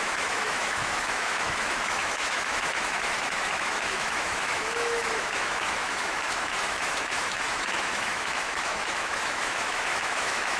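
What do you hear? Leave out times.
Audience applause in a concert hall.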